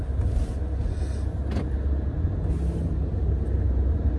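Steady low rumble of a taxi's engine and road noise heard from inside the car's cabin, with one faint click about two seconds in.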